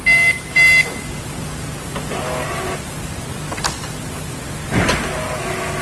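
A chip-and-PIN card payment terminal gives two short beeps, then its built-in receipt printer runs with a steady whirr, with a single click partway through.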